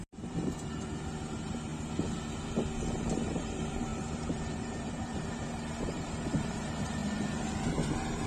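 Kubota DC-35 combine harvester's diesel engine running steadily as the machine moves on its rubber crawler tracks, with scattered knocks and clatter. A whine rises in pitch near the end.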